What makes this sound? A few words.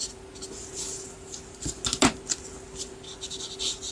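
marker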